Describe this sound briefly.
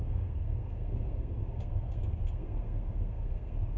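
Steady low rumble of a passenger train running at speed, heard from inside the carriage.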